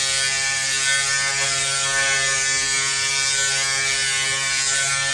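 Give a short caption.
Corded electric hair clippers buzzing steadily as they cut close-cropped hair.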